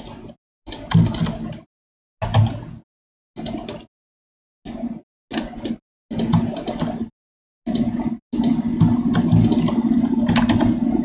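Computer keyboard typing with clicky keystrokes, coming in short stretches that cut in and out abruptly, with a low hum under the longer stretches.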